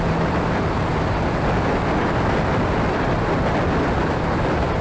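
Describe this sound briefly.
Kawasaki ZZR 1400's inline-four running at a steady cruise, heard first through a helmet camera's waterproof case as a muffled, steady engine drone with wind.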